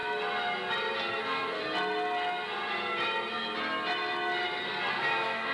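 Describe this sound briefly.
Church bells rung in changes by a band of ringers pulling the bell ropes: a steady, unbroken run of bell strokes following one another in quick succession.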